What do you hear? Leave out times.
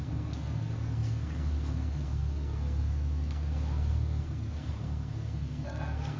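Jeep engine running steadily at low revs inside a tunnel, a constant low hum, with scattered faint clicks over it.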